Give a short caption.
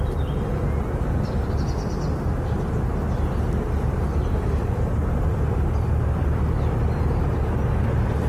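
Steady low rumble of a passing inland motor cargo ship, with a few short, high bird chirps now and then.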